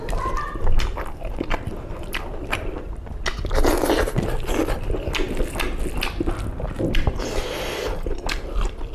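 Close-miked chewing of rice and spicy buffalo meat eaten by hand, with wet lip smacks and many sharp mouth clicks at an irregular pace. A louder, noisier burst comes about three and a half seconds in as a handful goes into the mouth.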